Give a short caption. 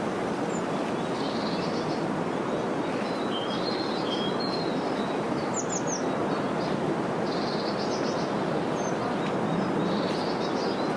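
Small birds chirping and twittering on and off throughout, over a steady hiss of outdoor background noise.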